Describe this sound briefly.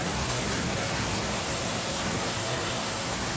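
Artificial waterfall in a museum's staged flash-flood display: water pouring down a sculpted rock wall in a steady rush.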